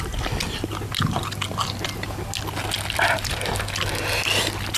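Close chewing and crunching of mouthfuls of fresh herbs and raw duck blood dish: irregular small crunches, clicks and wet mouth noises, over a faint steady low hum.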